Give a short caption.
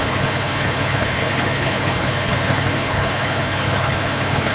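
An engine idling steadily: a constant low hum that does not change.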